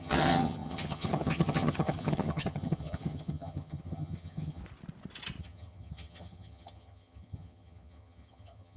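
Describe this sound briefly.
Two sharp bangs.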